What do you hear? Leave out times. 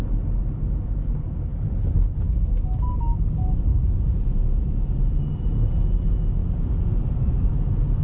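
Cabin sound of a BMW X3 F25 driving, powered by its 2.0-litre four-cylinder diesel with automatic gearbox: a steady low drone of engine and road rumble.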